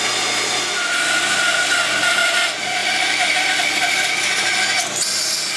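Bandsaw running and rough cutting a new wood block glued onto the end of a cabinet leg stretcher, a steady sawing sound with a brief dip about two and a half seconds in.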